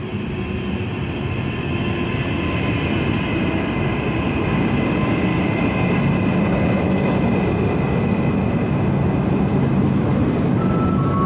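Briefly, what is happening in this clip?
Double-deck electric regional passenger train drawing in alongside the platform.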